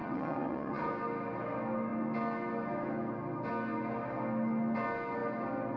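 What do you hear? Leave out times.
The twenty bells of the Herrenberg Stiftskirche ringing together in full peal: a dense, continuous wash of many overlapping bell strikes and their ringing tones.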